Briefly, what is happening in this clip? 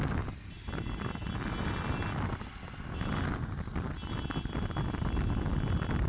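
Wind buffeting the microphone over road traffic noise, recorded from a moving vehicle.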